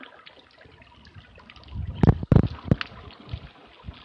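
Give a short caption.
Underwater ambience picked up by a submerged camera: a steady crackle of fine clicks.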